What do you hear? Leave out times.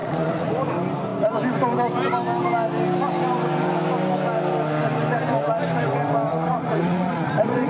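Engines of several stock-class autocross cars racing on a dirt track, overlapping and revving up and down as they accelerate and lift for the corners.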